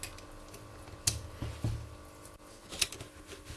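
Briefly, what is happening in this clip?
Small steel engine parts and tools clicking, clinking and tapping against an aluminium motorcycle-engine crankcase as they are handled and fitted by hand, in scattered irregular clicks and light knocks.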